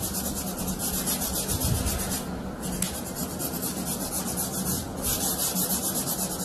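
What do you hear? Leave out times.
Cotton rubbed back and forth over oil pastel on drawing paper, blending dark and light blue in the sky; a steady rubbing with a few brief breaks between strokes.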